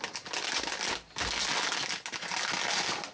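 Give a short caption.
Crinkling of a snack bag as it is handled and pulled open.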